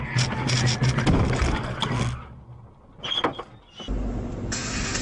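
Car collision heard from inside the car: a run of loud bangs and clatter lasting about two seconds, loudest about a second in, as the dash camera is knocked off its mount. A couple of sharp clicks follow, then the sound cuts to steady road noise.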